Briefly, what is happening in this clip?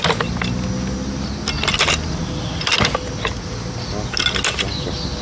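A hand hoe chopping into red soil.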